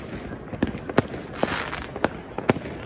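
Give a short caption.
Many fireworks going off at once: a dense, irregular stream of sharp bangs from bursting shells and firecrackers, over a continuous crackle of sparkling stars.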